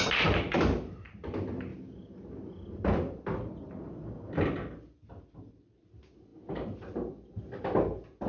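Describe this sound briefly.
Break shot in 9-ball on a coin-operated bar-box pool table.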